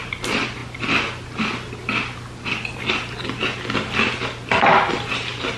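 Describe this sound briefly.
Chewing of crunchy barbecue pork rinds.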